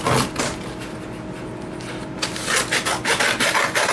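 Scissors cutting through corrugated cardboard. A short rustle of the cardboard being handled comes first, then from about two and a half seconds in a rapid run of cutting strokes that grows louder.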